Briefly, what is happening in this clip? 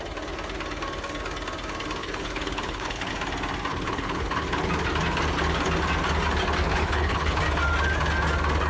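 IMT 577 tractor's diesel engine running steadily under load while pulling a disc harrow through the soil.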